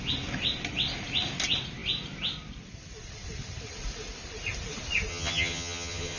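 A bird chirping: a quick run of about seven short, high chirps at roughly three a second, then three more a few seconds later. A sharp click sounds about one and a half seconds in, during the first run.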